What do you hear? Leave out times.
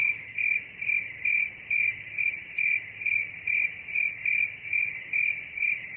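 TS-21 turbostarter gas turbine, run as a small jet engine on degreaser, spooling down.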